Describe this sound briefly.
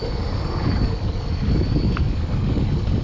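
A small fishing boat's engine running with a steady low rumble, wind buffeting the microphone, and a thin high whine held throughout.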